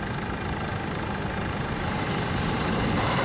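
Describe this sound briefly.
Level-crossing warning bell ringing steadily over idling car engines.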